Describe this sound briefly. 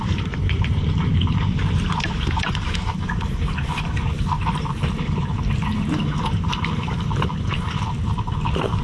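Cat lapping water from a stone shrine water basin: a long run of small, irregular wet laps and clicks.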